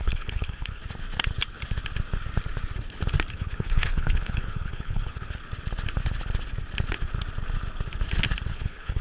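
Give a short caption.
Mountain bike riding fast down a rough trail of dry leaves and stones: a steady low rumble with frequent clicks and rattles from the tyres and bike.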